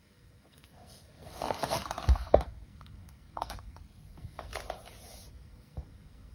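Mostly near silence, broken by faint rustling and crunching noises between about a half and two and a half seconds in, then a few light clicks. This is handling noise from a phone being moved about close to a robot vacuum on its dock.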